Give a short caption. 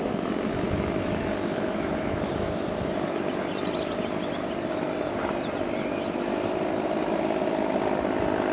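A steady engine drone whose pitch wavers slightly.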